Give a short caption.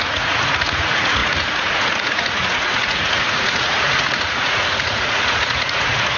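HO scale model train rolling over sectional track with plastic roadbed, a steady rain-like hiss and rattle of wheels on rail with a few light clicks.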